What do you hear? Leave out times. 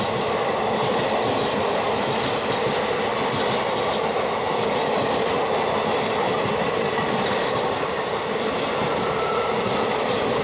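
An Indian Railways electric locomotive and its long rake of blue passenger coaches run through at speed.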